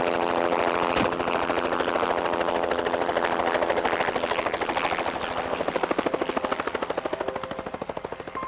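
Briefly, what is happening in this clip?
Helicopter in flight, with a steady rapid rotor beat and engine drone.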